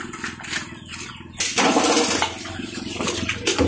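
Young pigs in a concrete pen, with one loud, rough pig grunt or squeal about one and a half seconds in, over a steady low hum.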